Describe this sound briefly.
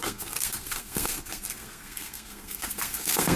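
Clear plastic shrink-wrap film crinkling and crackling in irregular clicks as it is peeled off a cardboard box.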